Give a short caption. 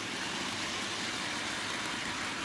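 Model steam locomotive and its coal wagons running along the track.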